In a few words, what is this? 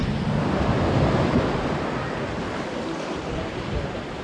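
surf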